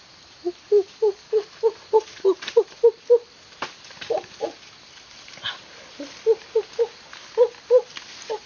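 An animal calling in runs of short, evenly repeated pitched notes, about three to four a second, with a pause in the middle. A couple of sharp clicks fall between the runs.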